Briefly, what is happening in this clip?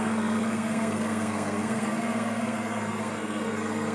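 Case 1830 Uni-Loader skid steer engine running steadily as the machine carries a heavy crated backhoe on its forks.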